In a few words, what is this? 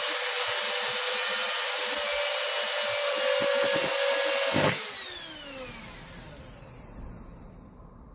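electric motor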